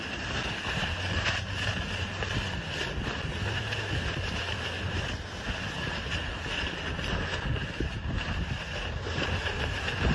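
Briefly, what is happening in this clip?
Strong wind buffeting the microphone over the rush of water from a sailing dinghy planing through rough chop, with a low steady motor drone underneath.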